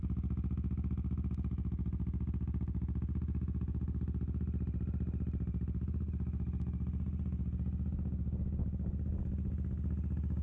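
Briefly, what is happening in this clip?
2013 Kawasaki Ninja 650's parallel-twin engine through a Two Brothers aftermarket exhaust.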